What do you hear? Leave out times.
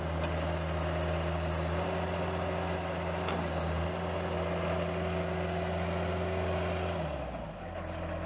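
Kubota four-cylinder diesel engine of a 1994 Bobcat 753 skid steer running at high throttle while the machine drives and turns.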